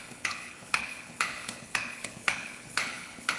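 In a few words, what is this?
vacuum pump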